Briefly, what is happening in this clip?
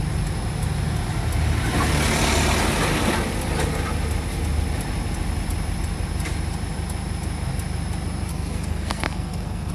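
Vehicle engine idling steadily in slow, stop-and-go traffic, heard from inside the cab.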